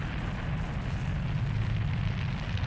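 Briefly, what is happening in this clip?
Delta IV Heavy rocket climbing after liftoff.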